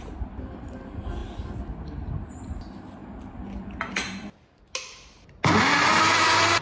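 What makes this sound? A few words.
blender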